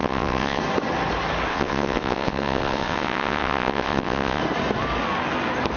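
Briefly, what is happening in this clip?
Fireworks display bursting overhead in rapid, continuous succession: a dense run of bangs and crackles with no break.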